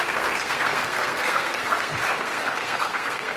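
Audience applauding: dense clapping from a large crowd that slowly dies down.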